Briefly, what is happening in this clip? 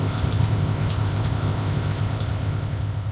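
Truck engine idling with a steady low hum, mixed with water from the heat-exchanger hose running into a bucket.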